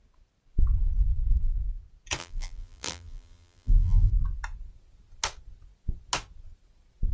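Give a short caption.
A laptop keyboard being pried out of its frame: about nine sharp plastic clicks spread out irregularly as its retaining latches snap free, with low dull handling noise from hands pressing on the keyboard between them.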